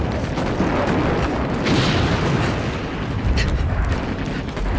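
War-film battle soundscape: a continuous low rumble of artillery and explosions, swelling about two seconds in, with a few faint sharp gunshots.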